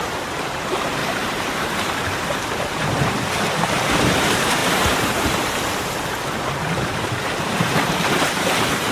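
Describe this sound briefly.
Small waves in the Ria Formosa lagoon lapping and splashing against a pontoon.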